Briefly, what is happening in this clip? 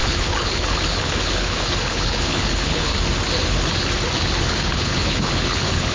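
Steady, even outdoor background hiss with a few faint ticks.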